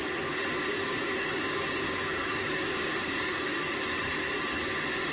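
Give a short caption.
Space Shuttle solid rocket booster firing during ascent, picked up by a microphone on the booster itself.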